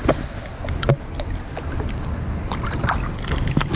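Water lapping at the side of a boat hull, with wind on the microphone as a low rumble. A few light clicks and one sharp knock about half a second in.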